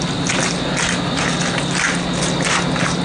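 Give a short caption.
Disposable wooden chopsticks tossing sauced shredded vegetables and noodles in a plastic takeout tray: irregular wet squishes and light clicks of the chopsticks against the food and tray.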